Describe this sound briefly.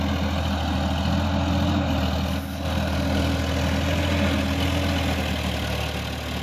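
Sonalika DI-50 RX tractor's diesel engine running steadily under load while it drives a rotary tiller through wet soil.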